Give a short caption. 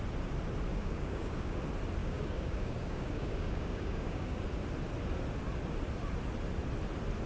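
Steady rushing of the Upper Düden Waterfall, water falling and cascading in an even, unbroken noise.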